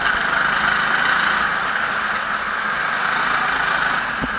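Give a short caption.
Go-kart engine running continuously at speed, heard from a camera mounted on the kart.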